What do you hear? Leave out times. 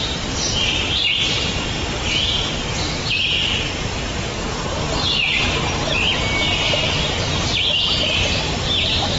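Small birds chirping faintly and often, many short calls, some dropping in pitch, overlapping one another.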